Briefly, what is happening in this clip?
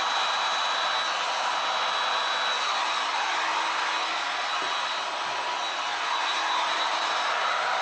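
Handheld DeWalt blower running steadily.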